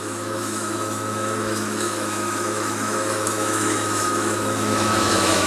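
Atlas 80V brushless cordless self-propelled lawn mower running and cutting grass: a steady electric motor and blade hum with a high whine, slowly growing louder.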